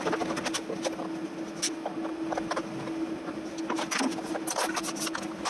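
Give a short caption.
Plastic cable trunking cover being unclipped and pulled off its base: a scattering of small plastic clicks and snaps.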